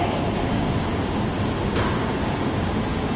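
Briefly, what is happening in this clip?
Steady rumbling ventilation noise of a large indoor hall.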